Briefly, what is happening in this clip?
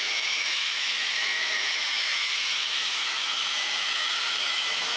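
Electric sheep shears running steadily with a high-pitched whine as the cutter is worked through a ram's fleece.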